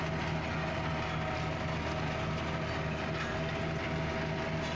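Tractor engine running steadily under load, pulling an Artsway 6812 eight-row sugar beet harvester, with the harvester clattering as it lifts beets.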